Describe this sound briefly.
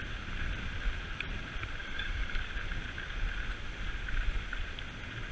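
Mountain bike rolling along a dirt track: steady tyre noise and wind buffeting the microphone.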